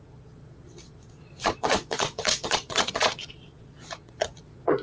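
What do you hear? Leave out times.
A tarot deck being shuffled by hand.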